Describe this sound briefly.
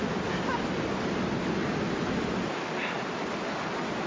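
Turbulent river water rushing over rocks in a loud, steady wash of noise, with a low wind rumble on the microphone that comes and goes.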